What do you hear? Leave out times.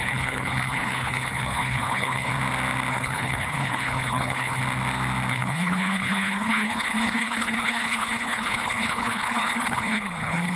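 30cc two-stroke petrol engine with a tuned pipe, running in an RC catamaran racing boat and heard from an onboard camera.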